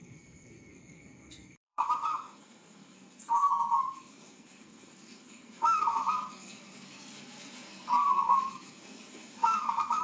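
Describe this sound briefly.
Zebra dove (perkutut) cooing.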